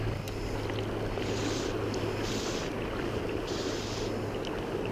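Steady rush of a fast trout river flowing around the legs of a wading angler, with a short, high hiss repeating roughly once a second.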